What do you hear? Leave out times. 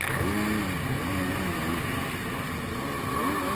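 Kawasaki SXR 800 stand-up jet ski's two-stroke twin engine, fitted with a TBM dry pipe and new carburettors, running under way and revving up and down.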